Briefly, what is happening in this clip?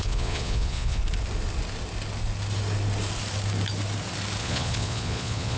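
Chicken leg quarters sizzling steadily on a grill grate over hot charcoal. A few sharp metallic clicks come from steel tongs against the grate as the pieces are flipped.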